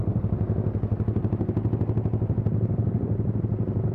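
Motorcycle engine running at a steady speed while being ridden, an even low drone.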